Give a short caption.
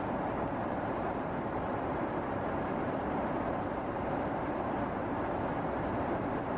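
Steady cabin noise of a Boeing 777-300ER in cruise flight.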